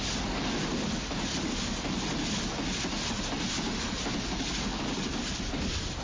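Pakistan Railways Green Line express coaches passing close by at about 110 km/h: a loud rush of wind and wheel noise with a rapid clatter over the rail joints. It drops away near the end as the last coach goes by.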